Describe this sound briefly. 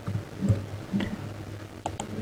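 A handful of faint, scattered computer keyboard keystrokes and mouse clicks, as a short PIN is typed in and submitted, in near silence.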